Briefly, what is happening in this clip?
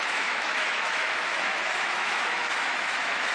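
Spectators applauding steadily after a table tennis point.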